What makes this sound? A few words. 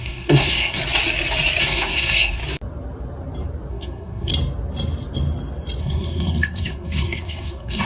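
pouring liquid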